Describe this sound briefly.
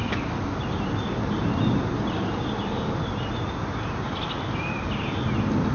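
Outdoor backyard ambience: birds chirping and calling now and then over a steady low background hum.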